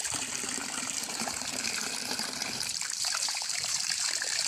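Water gushing steadily from a PVC pipe outlet fed by a solar water pump, splashing over a hand and onto the ground.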